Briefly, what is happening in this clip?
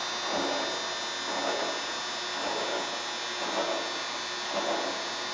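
Chevalier FSG-1228AD surface grinder running its automatic cycle with the spindle turning.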